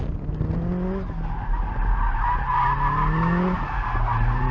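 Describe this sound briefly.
Car engine heard from inside the cabin while driven hard on an autocross course, its revs climbing and falling back again and again with acceleration, gear changes and lifts between cones.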